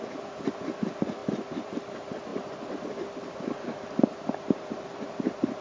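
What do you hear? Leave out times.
Fine-tip pen tip dabbing and scratching on the tiny plastic cubies of an 8mm Rubik's cube.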